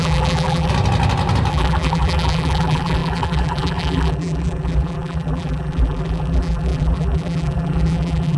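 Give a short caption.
Car engines and exhausts as several classic and muscle cars drive past one after another.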